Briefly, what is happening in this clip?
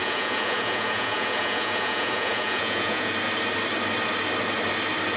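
Metal lathe running and boring out a pipe with a boring bar.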